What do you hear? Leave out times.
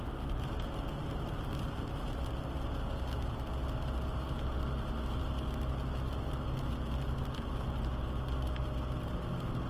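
Steady low road rumble heard inside a car driving a wet highway: tyres on rain-soaked pavement and the engine's hum, with a light hiss of rain.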